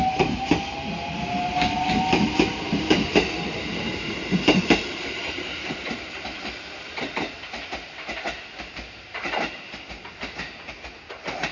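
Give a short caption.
Train running past, wheels clacking over rail joints.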